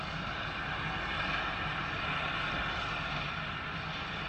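Steady hiss of steam escaping from the open cylinder drain cocks of Stepney, a Stroudley 'Terrier' 0-6-0 tank locomotive.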